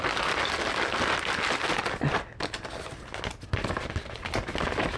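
Clear plastic toy bag crinkling and tearing as it is pulled open by hand: a dense rustle for about two and a half seconds, then sparser crackles and clicks as the package and its paper insert are handled.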